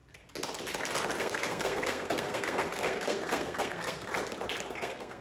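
Audience applauding, starting abruptly about half a second in and dying away near the end.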